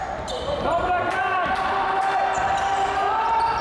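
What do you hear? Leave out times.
Basketball game sounds echoing in a sports hall.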